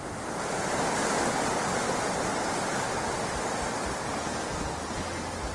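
Creek in flood after heavy rain, its muddy floodwater rushing and churning over its banks in a steady roar of water noise that swells about half a second in.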